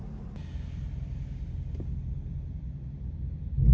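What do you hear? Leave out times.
Ford Mustang Mach 1 V8 with a Steeda aftermarket mid pipe and the factory active exhaust.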